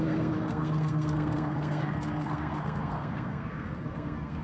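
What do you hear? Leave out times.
Footsteps and a dog's paws crunching on gravel, with light jingling of leash and collar hardware, over a steady low vehicle engine hum.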